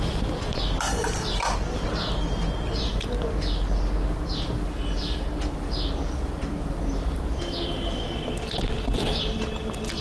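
A small bird chirping over and over, short high chirps about twice a second. A few sharp knocks stand out, two about one and a half seconds in and two more near the end.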